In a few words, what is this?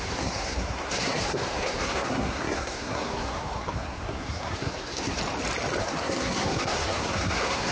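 sea waves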